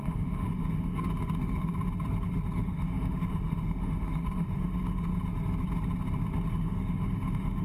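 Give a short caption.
Drag race car's engine idling steadily, heard from inside the cockpit, with no revving.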